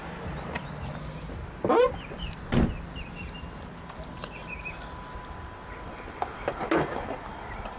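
A pickup truck's door shutting with a thud about three seconds in, just after a brief squeak, then a sharp clack near the end, the loudest sound.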